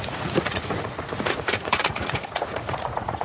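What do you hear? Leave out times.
Film battle sound: scattered sharp cracks and thuds of a scuffle on dirt.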